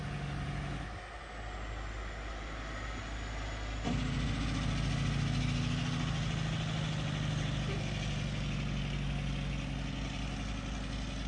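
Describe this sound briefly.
Heavy diesel trucks driving past on the road, their engines running steadily. The sound changes abruptly a few times between short takes.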